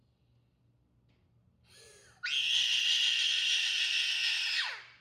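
A young boy crying: one long, high wail that starts about two and a half seconds in, lasts about two and a half seconds, and drops in pitch as it dies away.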